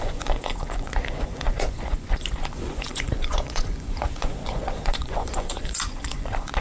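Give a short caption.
Close-miked mukbang eating: wet chewing of biryani rice and chicken, with many small crunchy clicks.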